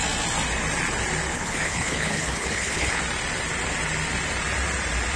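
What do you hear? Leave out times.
Corded electric hair clipper running steadily while cutting a man's hair.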